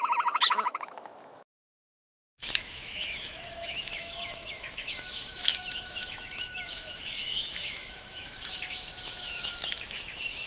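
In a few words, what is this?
hornbill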